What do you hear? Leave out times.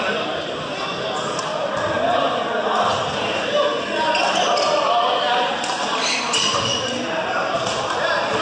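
The sound of a busy sports hall during badminton doubles: voices and chatter with repeated sharp knocks and thuds, which fit racket strikes on the shuttlecock and footfalls on the wooden court, echoing in the large hall.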